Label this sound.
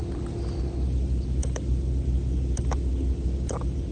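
hammer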